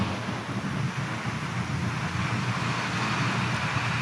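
Steady church room tone during a silent pause: a low, even hiss and hum with no distinct events.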